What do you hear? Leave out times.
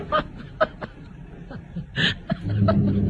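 A person laughing under their breath in short snickers.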